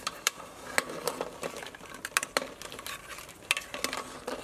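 Hard-boiled eggs being scooped from a steel pot of boiling water with a wire mesh skimmer: irregular sharp clicks and knocks of the eggs and the metal skimmer against the pot, over the bubbling of the water.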